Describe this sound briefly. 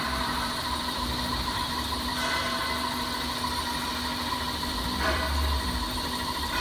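CNC lathe cutting an external (male) thread at high speed on a spinning metal bar with a single-point threading tool.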